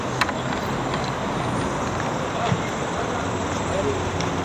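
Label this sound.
traffic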